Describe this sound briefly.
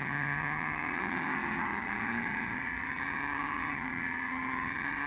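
Sport motorcycle engine heard from on board, running at speed on a race track. Its pitch climbs and falls again and again as the bike accelerates and brakes.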